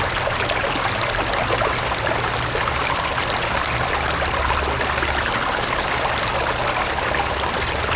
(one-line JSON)
{"title": "Yongxing Rd., Xindian Dist., New Taipei City - Water sound", "date": "2012-02-21 14:47:00", "description": "Water sound\nZoom H4n+Rode NT4", "latitude": "24.94", "longitude": "121.54", "altitude": "49", "timezone": "Asia/Taipei"}